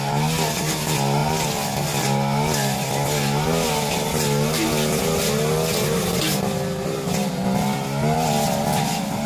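Backpack brush cutter's small engine running under load, its pitch rising and falling over and over as the cutting head swings through grass and weeds, with a couple of sharp ticks about halfway through.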